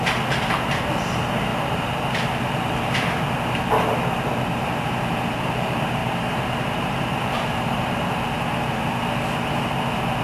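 Diesel power pack of a self-propelled modular transporter running at a constant speed, a steady low drone, with a few short clicks and knocks.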